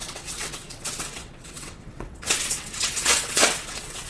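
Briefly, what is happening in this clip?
Foil wrappers of 2020 Select NFL Hybrid trading-card packs crinkling and tearing as they are handled and ripped open, in short irregular bursts.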